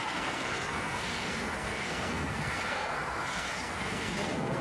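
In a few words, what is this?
train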